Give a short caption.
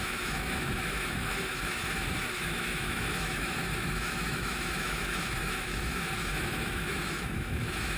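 Ski-Doo 1200 4-TEC snowmobile's four-stroke three-cylinder engine running steadily at speed, mixed with wind rushing over a helmet-mounted microphone.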